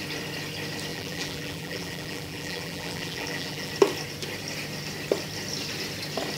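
Aquarium aeration: a faint steady bubbling and trickling of water with a low steady hum. Two small sharp drips or plops land about three and a half and five seconds in.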